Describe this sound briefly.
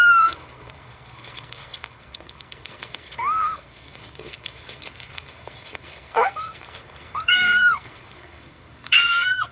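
A young kitten mewing: about five short, high-pitched mews, the first and last the loudest.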